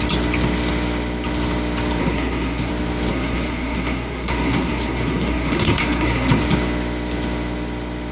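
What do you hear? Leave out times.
Typing on a computer keyboard: irregular runs of keystrokes with a few sharper, louder key strikes, over a faint steady hum.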